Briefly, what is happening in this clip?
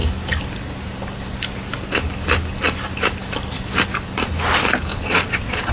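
Soft close-miked chewing and biting of food, with scattered light clicks of a plastic fork against plastic takeout trays.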